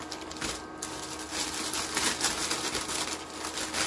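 Plastic packaging crinkling steadily as it is handled, with fine crackles throughout.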